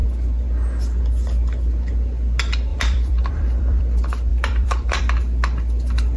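Scattered light metallic clicks and ticks of a T20 Torx screwdriver working loose the screws of a Stihl chainsaw's M-Tronic control unit, over a steady low hum.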